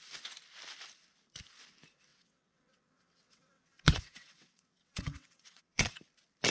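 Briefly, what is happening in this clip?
A digging tool striking into the earth of a pit.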